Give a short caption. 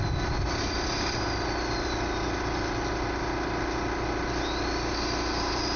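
Corded electric drill running on metal, its motor whine sagging in pitch each time it bogs under load and climbing back as the load eases.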